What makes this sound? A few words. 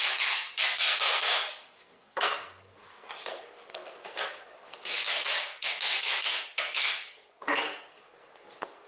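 woodworking tools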